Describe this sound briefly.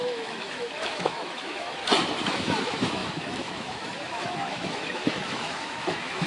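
Outdoor swimming-pool ambience: background voices of young people talking and calling out.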